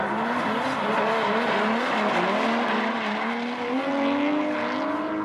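Two drift cars' engines revving hard together, their pitch wavering up and down as the throttles are worked and climbing slowly toward the end, over the hiss and squeal of sliding tyres.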